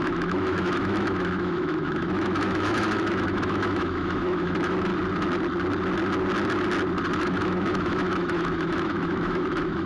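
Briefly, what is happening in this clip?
250 cc quad ATV engine running hard under throttle, heard loud and close from a camera mounted on the machine. Its pitch rises and falls as the throttle is worked.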